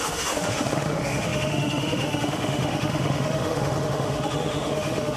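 Turbocharged Harley-Davidson Milwaukee-Eight 124 V-twin in a Street Glide, running steadily. A high whine rises about a second in and then holds.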